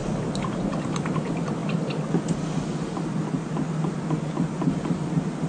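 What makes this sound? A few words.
paintbrush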